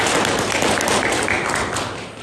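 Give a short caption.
Audience applauding.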